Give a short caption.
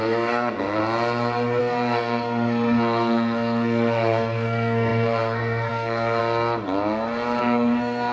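Extreme Flight 85-inch Extra 300 EXP radio-controlled aerobatic plane's engine and propeller running in flight. The note holds steady for long stretches and dips and climbs in pitch several times through the manoeuvres.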